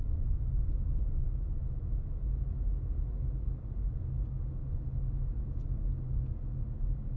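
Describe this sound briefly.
Steady low rumble of a car driving: road, tyre and engine noise.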